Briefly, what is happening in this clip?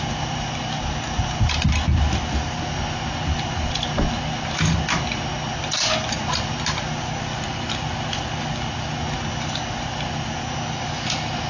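Irregular clicks and knocks of metal parts and hand tools as electrical scrap is pulled apart by hand.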